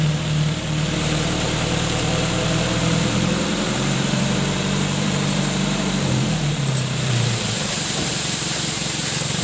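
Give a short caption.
A small dump truck's engine idling.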